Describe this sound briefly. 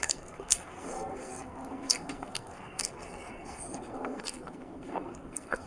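Close-up sounds of a person eating: wet chewing with frequent sharp lip-smacking clicks, irregular throughout.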